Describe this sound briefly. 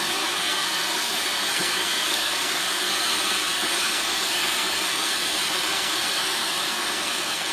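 Gudiya-brand Jasmine matka flowerpot, a ground fountain firework in a clay pot, burning with a loud, steady hiss of spraying sparks.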